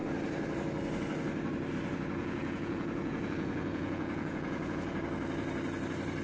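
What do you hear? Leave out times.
Freight train rolling away along the track, its steady low rumble fading. The DE 24000 diesel locomotive's horn sounds in the distance in long blasts.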